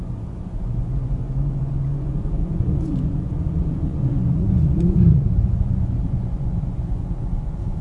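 Car engine and road noise heard from inside the cabin: a steady low rumble, with an engine note rising and falling in the middle, loudest about four and a half seconds in.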